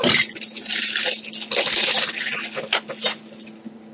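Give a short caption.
Tabletop handling noise.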